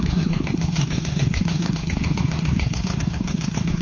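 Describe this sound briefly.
Kubota two-wheel walking tractor's single-cylinder diesel engine running steadily under load as it tills, with a fast, even beat.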